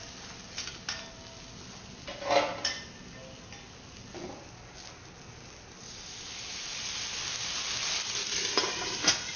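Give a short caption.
Abalone in the shell sizzling on a hot teppanyaki steel griddle, with steel spatulas scraping and knocking on the plate, a few knocks ringing out.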